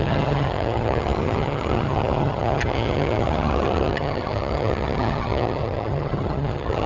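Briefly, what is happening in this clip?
Sea surf washing against a rock breakwater.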